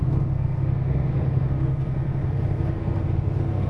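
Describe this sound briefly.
KiHa 185 series diesel railcar running along the line, heard from inside the car: the steady drone of its diesel engine over the rumble of wheels on rail.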